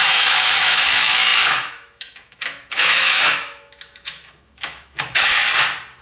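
Cordless impact driver hammering propeller bolts in. A long burst of about two seconds comes first, then two short bursts about 2.7 and 5 seconds in, with faint clicks between as the bolts draw the threaded drive lugs into the hub until they seat.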